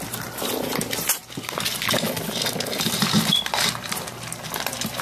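Puppies eating dry kibble from a bowl set on newspaper: a quick run of small clicks as kibble and teeth knock the bowl, with paws rustling and crinkling the newspaper.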